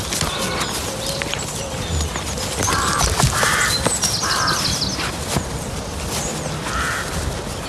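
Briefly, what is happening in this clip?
Zwartbles sheep bleating.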